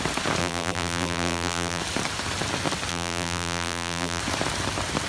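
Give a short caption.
Heavy typhoon rain falling on wet pavement, a dense steady hiss with many close drop hits.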